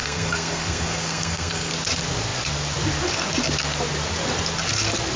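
Scattered small clicks and crackles of southern flying squirrels shelling and gnawing sunflower seeds, with seeds shifting on the seed pile, over a low hum.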